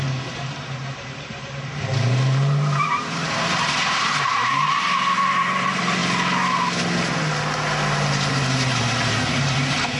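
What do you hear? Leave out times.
Ford Mustang 5.0-litre V8 revving up and down over and over as the car spins donuts, with the rear tires squealing and skidding across the pavement.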